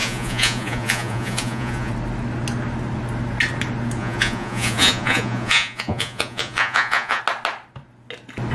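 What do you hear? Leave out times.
Plastic packaging crinkling and rustling in two bursts, with scattered light clicks and taps, all over a steady low hum.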